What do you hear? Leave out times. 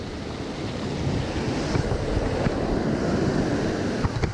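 Surf washing in over the sand, with wind buffeting the microphone.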